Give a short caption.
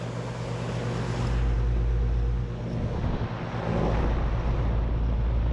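2012 Bryant Legacy Line 2.5-ton central air-conditioner condenser unit running: a steady hum from the scroll compressor under the rush of the condenser fan's air.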